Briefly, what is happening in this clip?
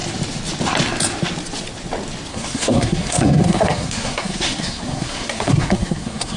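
Scattered light knocks, clicks and rustles of papers and documents being handled and leafed through.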